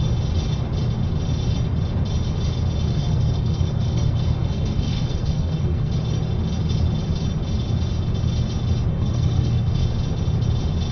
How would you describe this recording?
...a conveyor belt that brings material from the nearby coast to industrial sites all along the road to the Mureung Valley...